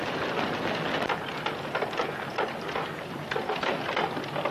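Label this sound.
film soundtrack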